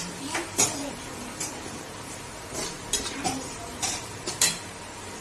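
A steel bowl and slotted spatula clinking against an aluminium pressure cooker as ground spices are knocked into hot oil: a string of sharp, irregular metal clinks over the steady sizzle of the oil frying.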